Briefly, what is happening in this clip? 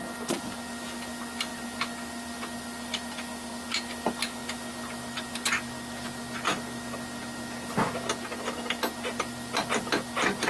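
Scattered clicks and knocks of metal parts being handled and fitted inside a wood lathe's headstock during a spindle and pulley replacement.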